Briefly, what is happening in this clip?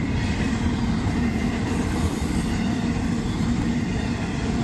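Union Pacific intermodal freight train's cars rolling steadily past at about 30 mph, a continuous loud rumble of steel wheels on rail.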